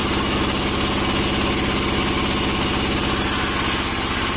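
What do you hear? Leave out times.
Band sawmill running with a steady mechanical drone as it rips pine logs into boards.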